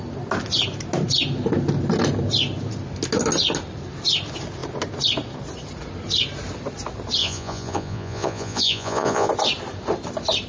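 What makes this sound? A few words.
impact driver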